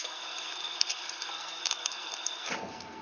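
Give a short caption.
Scissors cutting through corrugated cardboard.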